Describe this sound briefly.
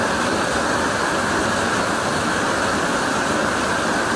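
Heavy rain pouring down in a steady, loud downpour.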